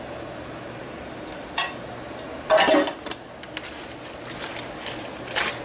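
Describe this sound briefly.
Kitchen utensil and container handling around a foil casserole pan.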